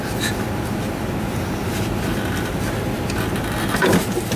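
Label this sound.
car muffler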